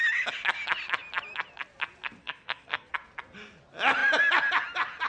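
A man laughing hard. A high, held cry breaks into a rapid run of "ha" pulses, about five a second, that slowly fade, and a second loud burst of laughter comes about four seconds in.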